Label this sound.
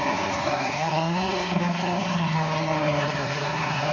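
tractor engine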